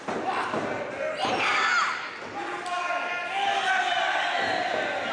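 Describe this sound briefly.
Wrestlers' bodies hitting the ring canvas and ropes in repeated thuds and slams, under a crowd shouting and yelling throughout, with some long held yells.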